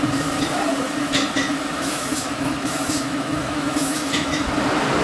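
Workshop air compressor running with a steady hum, broken by several short hisses of air.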